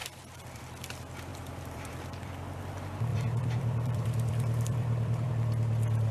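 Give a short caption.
Tractor engine running steadily under load while dragging a chained log through snow and brush.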